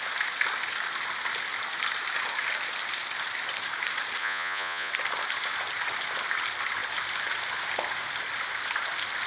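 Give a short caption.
Heavy rain pouring down in a thunderstorm, a steady even hiss of many fine drops pattering on the ground.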